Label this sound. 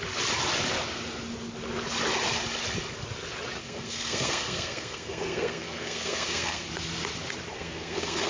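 waves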